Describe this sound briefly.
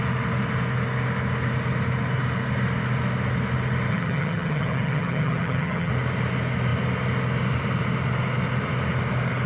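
Claas Dominator 58 combine harvester running steadily as it harvests: a constant diesel engine drone with a strong steady low hum.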